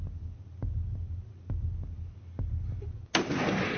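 Slow, low thuds about a second apart over a low hum, like a dramatic heartbeat effect. Then a single loud rifle shot about three seconds in, ringing out as it dies away.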